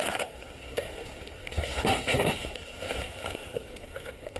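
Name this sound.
airsoft rifle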